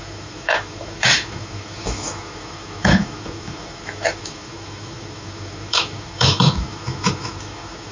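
Scattered light clicks and taps, about a dozen, from small tools and parts being handled on a phone-repair bench, with a sharper knock about three seconds in and a quick run of clicks near the end.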